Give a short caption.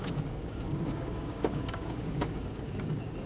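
Car cabin noise while driving in rain: a steady low road and engine rumble, with raindrops and windshield wipers ticking now and then on the glass.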